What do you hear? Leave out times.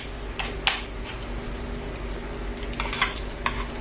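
Metal fork and spoon clinking and scraping against a ceramic plate while eating rice, in irregular sharp clinks.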